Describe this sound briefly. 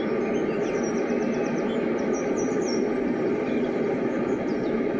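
Added sound of a railway train passing: a steady rumble.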